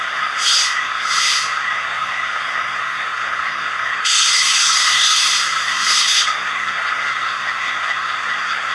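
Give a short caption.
Sound decoder in an HO-scale SD45T-2 model locomotive playing a steady diesel idle through its small speaker. Short bursts of air hiss break in.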